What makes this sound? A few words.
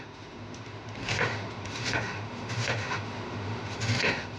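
knife chopping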